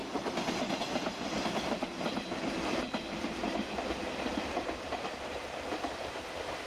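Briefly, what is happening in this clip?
JR 485-series electric train passing close, its wheels clacking over rail joints in a steady rhythm, under a constant hiss of wind and rain.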